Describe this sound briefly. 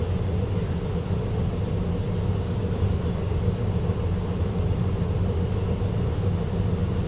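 VIRM double-deck electric train running on the track, heard from the driver's cab as a steady low rumble.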